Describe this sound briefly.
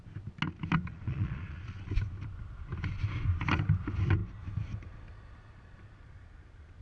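Wind buffeting a GoPro's microphone as a low rumble, with a run of sharp knocks and bumps from the camera being handled and turned round.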